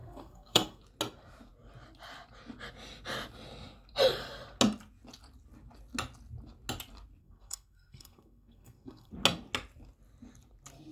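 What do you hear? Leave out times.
Spoons and forks clicking and scraping against plates of rice at irregular intervals, mixed with chewing and mouth sounds of people eating.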